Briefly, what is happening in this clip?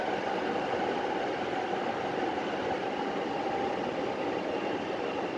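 Nagoya Municipal Subway 6000 series train heard from inside the car while running at steady speed between stations: a continuous rumble of wheels on rail with a steady whine from the traction motors.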